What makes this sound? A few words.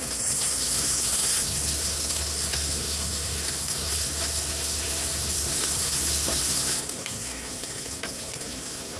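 frying meat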